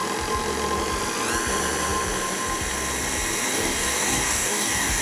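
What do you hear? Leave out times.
KitchenAid stand mixer motor running on medium speed, its flat paddle beating pumpkin pie filling in the steel bowl.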